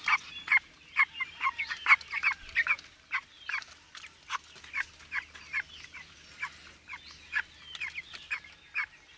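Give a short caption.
Young white broiler chickens peeping.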